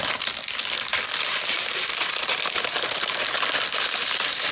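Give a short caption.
Clear plastic bags crinkling and rustling as the small bags of diamond-painting drills are handled and packed away.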